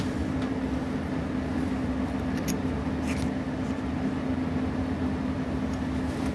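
Steady low background hum, with a few faint light clicks from small watch parts being handled on the bench as the dial comes off the movement.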